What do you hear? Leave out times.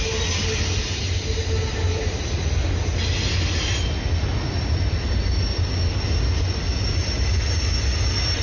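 Union Pacific double-stack intermodal freight cars rolling steadily past, a continuous low rumble with high-pitched wheel squeal coming and going.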